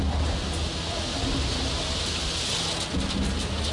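Heavy rain falling, with low rumbles of thunder.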